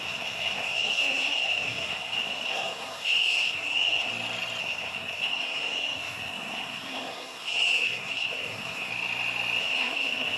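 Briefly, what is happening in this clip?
Enshu 609DD-1 CNC machining centre milling a circular pocket in a metal block with an end mill under coolant.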